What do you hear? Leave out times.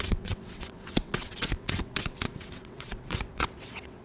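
A deck of cards being shuffled by hand: a rapid, continuous patter of card edges riffling and slapping together, with a few brief lulls, over a faint steady hum.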